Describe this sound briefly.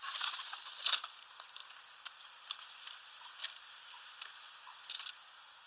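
Feral pigeon pecking through sunflower seeds in a feeder tray: irregular sharp clicks and seed rattles.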